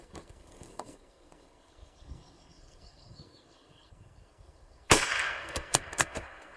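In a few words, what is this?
rifle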